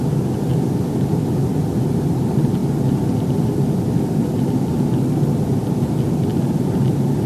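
Steady low rumble of an Airbus A320 in flight, heard from inside the passenger cabin: engine and airflow noise.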